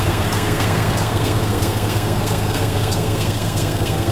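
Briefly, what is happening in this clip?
Isuzu Erga Mio city bus's six-cylinder diesel idling steadily while stopped, heard from inside the cabin.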